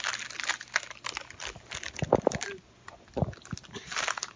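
A crinkly plastic packet being handled and crumpled in the hands, irregular crackling and rustling with a few stronger crunches about halfway through.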